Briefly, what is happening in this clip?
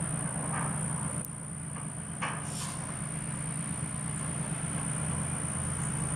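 Diesel locomotive engine running with a steady low drone as it pulls a train of covered hopper cars slowly past, with occasional sharp wheel clicks on the rails.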